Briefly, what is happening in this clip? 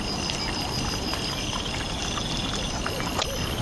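Night insects calling.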